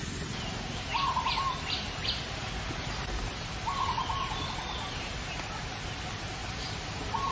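A bird calling in the background, repeating a short stuttering call about every three seconds, with a few quick high chirps between about one and two and a half seconds in, over a steady low rumble.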